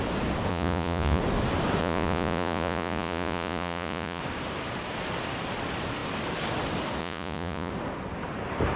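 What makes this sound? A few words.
sea waves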